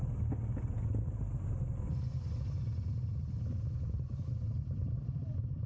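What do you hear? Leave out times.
BMW R1200GS Rallye's boxer-twin engine running as the motorcycle rolls slowly, a steady low rumble with some road and wind noise.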